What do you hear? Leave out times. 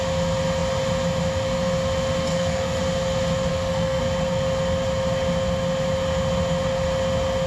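Computer-controlled panel saw running in automatic mode, a steady loud machine roar with a constant whine and the rush of air through its dust extraction.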